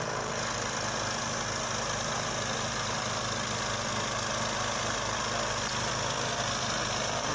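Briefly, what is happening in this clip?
Diesel engine of a home-built pusher-propeller boat running steadily under way, with even low engine pulses beneath a wide rush of propeller and water noise.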